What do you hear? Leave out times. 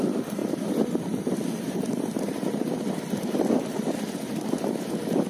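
Wind buffeting the microphone while riding a bicycle along a road: a steady, rough, fluttering noise with no engine tone in it.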